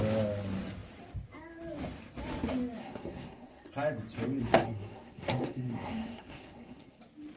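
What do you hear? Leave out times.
Family members and young children talking in a small room, with a few sharp clicks or knocks between the voices.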